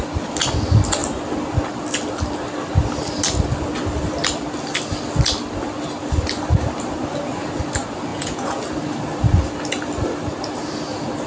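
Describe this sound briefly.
Eating rice and fish curry by hand: wet squelching of the rice being mixed and chewed, with many short lip-smacking clicks. A steady low hum runs underneath.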